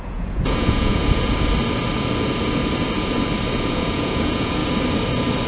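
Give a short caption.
DB Class 101 electric locomotive running beside the platform, its electrical equipment and cooling blowers giving a steady whine with several fixed tones over a dense rumble.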